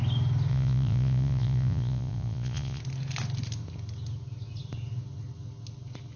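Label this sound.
engine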